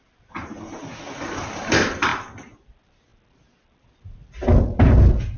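Static-like hiss for about two seconds with a couple of sharp crackles in it, then two heavy thuds in quick succession near the end.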